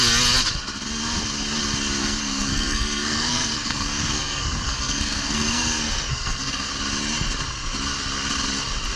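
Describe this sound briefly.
Dirt bike engine revving up and down as the bike is ridden, its pitch rising and falling with the throttle.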